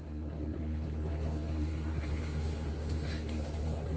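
Kato crawler excavator's diesel engine running steadily at working speed, a low even hum that swells a little over the first second.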